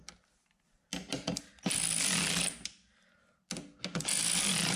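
Cordless electric ratchet driving down a mower-deck spindle's mounting bolts, in two runs of about a second and a half each. Each run opens with a few quick clicks.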